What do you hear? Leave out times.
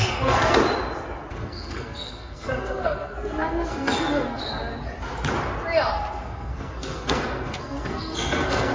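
Squash ball struck by rackets and hitting the walls of a glass-walled court: sharp impacts come at irregular intervals and ring in a large hall, with low voices in the background.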